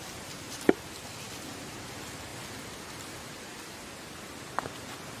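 Steady outdoor background hiss, with two brief sharp ticks: a louder one about half a second in and a fainter one about four and a half seconds in.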